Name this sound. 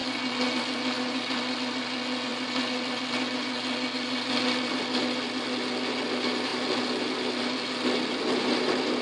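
lathe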